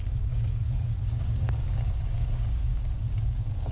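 Steady low rumble from wind and road buffeting on a bicycle-mounted camera as it rides a wet gravel road, with a single sharp click from the bike about one and a half seconds in.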